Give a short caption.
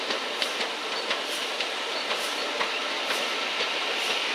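Steam-hauled train running steadily, wheels clicking over rail joints in an even rhythm.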